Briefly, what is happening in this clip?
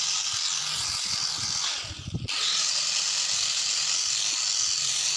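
Electric angle grinder with a sanding disc running at full speed against the top of a wooden tree-trunk slice: a steady, high whine.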